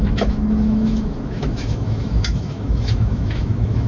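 A metal spoon clinking against a small dish several times while stirring salt for a dipping sauce, over a steady low rumble. A short low hum lasts about a second near the start.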